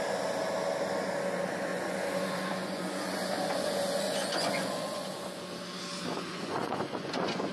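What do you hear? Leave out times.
Hydraulic excavator's diesel engine running under load while it digs and dumps wet clay, the pitch rising and falling slightly as the hydraulics work, with a few sharp knocks from the bucket.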